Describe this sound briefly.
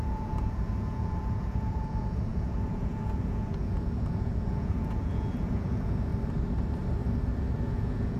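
Airbus A380 engines at takeoff power, heard inside the upper-deck cabin as a steady, heavy rumble with a thin steady tone over it, through the takeoff run and liftoff.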